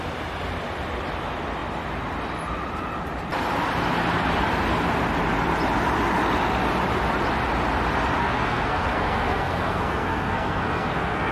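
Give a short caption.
City street traffic: cars passing with a steady low rumble.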